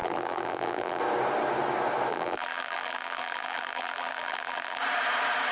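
Steady background hiss with no distinct sounds. About two seconds in, a faint high whine stops and the hiss changes abruptly.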